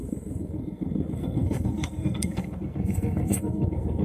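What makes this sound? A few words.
A/C switch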